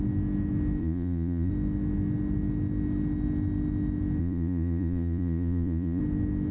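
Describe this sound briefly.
Jet airliner cabin noise after takeoff: the engines' loud, steady drone heard from inside the cabin, with a deep hum, an even rumble and a thin high whine.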